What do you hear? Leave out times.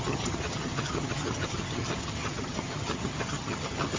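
Two guinea pigs chewing fresh herb sprigs: faint, irregular little crunching clicks.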